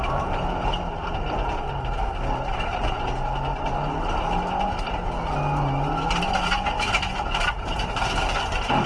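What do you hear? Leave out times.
Vauxhall Nova's 1.6 8-valve four-cylinder engine heard from inside the cabin, driven hard on a rally stage: the engine note repeatedly climbs in pitch and drops back through the gear changes. Many sharp clicks and knocks of stones and grit hit the underside throughout.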